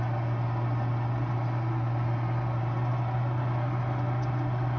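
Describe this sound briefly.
Static from a car's AM radio: a loud steady hiss over a low hum.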